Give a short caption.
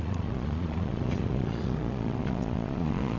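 City road traffic: a steady rumble of motor vehicles.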